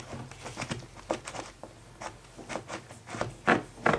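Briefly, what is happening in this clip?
A drill with a spade bit boring through the finished wall.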